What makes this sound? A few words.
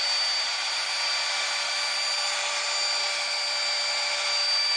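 trim router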